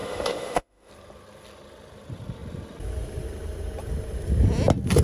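A car's engine running as its tyre creeps forward, with a sharp pop under the tyre just before the sound cuts out under a second in. Near the end the tyre rolls onto a stainless steel mug and crushes it with a loud burst of metallic crunching and crackling.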